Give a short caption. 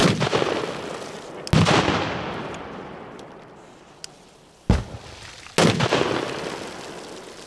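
Firecrackers going off one after another in water.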